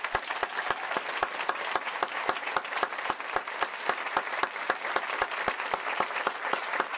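Theatre audience applauding, with sharp nearby claps standing out at about four a second over the dense clapping of the crowd.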